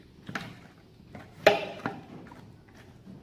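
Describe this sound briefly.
Chopsticks and a spoon knocking and scraping against a plastic tub while chicken feet are tossed in a sticky chili-satay marinade.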